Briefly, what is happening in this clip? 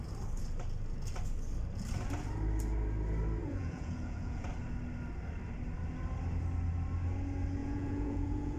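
Bus engine heard from inside the passenger cabin, running under load over a heavy low rumble, its pitch rising and falling as the bus speeds up and slows.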